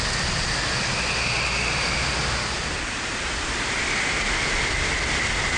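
Low rumble of wind on the microphone, easing a little midway and building again near the end, with faint steady high-pitched tones in the background.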